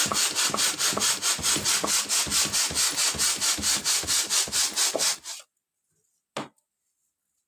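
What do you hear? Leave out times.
Plastic hand balloon pump worked in rapid, even strokes, each pushing a puff of air into a latex balloon as it inflates.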